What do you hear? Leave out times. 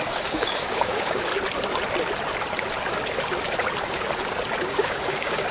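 Mountain stream rushing steadily over rocks in small cascades.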